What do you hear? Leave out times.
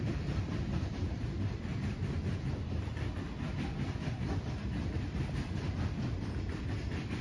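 Freight train of coal cars rolling steadily past: steel wheels rumbling on the rails, with many rapid clicks and knocks from the wheels and cars.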